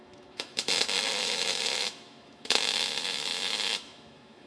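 MIG welder laying two short weld runs on thin sheet-steel car roof panel, filling the last small hole in a rust-repair patch. Each run is a crackling sizzle of about a second and a half, with a pause of about half a second between them.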